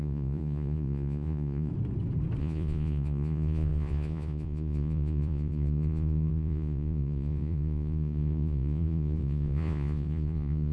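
Passenger jet landing, its engines a loud, steady low rumble, with brief rises of higher hiss about two to four seconds in and again near the end.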